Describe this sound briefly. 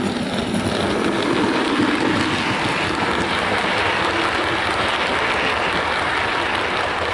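Bachmann Caledonian Railway 812 Class model steam locomotive and its rake of model coaches running on the layout track: the rumble and clatter of small wheels on the rails, growing louder as the train comes close.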